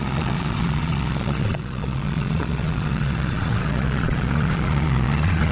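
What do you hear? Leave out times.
An engine running steadily.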